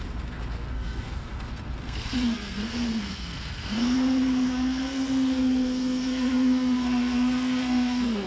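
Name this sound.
concrete vibrator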